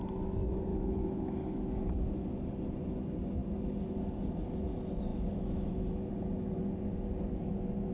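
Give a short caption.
Boat motor humming steadily at a constant pitch.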